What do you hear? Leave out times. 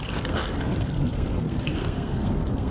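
Wind buffeting the camera microphone and mountain-bike tyres rumbling over a dry dirt trail at speed, with the bike clattering and knocking as it hits bumps and roots on a steep descent. The noise is loud and continuous and eases briefly a few times.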